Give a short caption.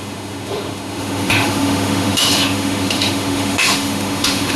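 A slotted spatula scraping and stirring diced potatoes and carrots in a wok, with a light sizzle from the simmering liquid.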